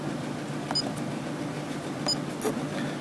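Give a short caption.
Keypad beeps from a RigExpert AA-230PRO antenna analyzer as its menus are stepped through.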